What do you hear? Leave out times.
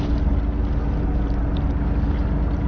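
A fishing boat's engine and longline hauler run steadily while the groundline is hauled aboard: a low drone with a steady hum, and now and then a brief sharp click.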